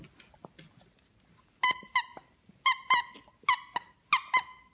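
Squeaker inside a plush dog toy squeezed repeatedly, beginning about one and a half seconds in: short, sharp squeaks in quick pairs, one pair after another at an even pace.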